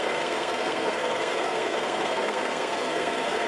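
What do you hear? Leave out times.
Home-movie film projector running: a steady mechanical whir with a constant hum, unchanging throughout.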